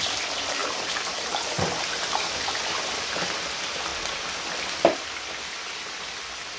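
Potato fries deep-frying in hot oil: a dense, crackling sizzle of bubbling oil. A sharp knock about four and a half seconds in stands out above it.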